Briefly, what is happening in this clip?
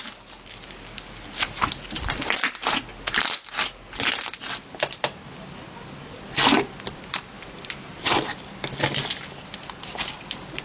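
Hands squishing, pressing and stretching slime: irregular sticky squelches with sharp clicking pops and crackles as air bubbles trapped in the slime burst.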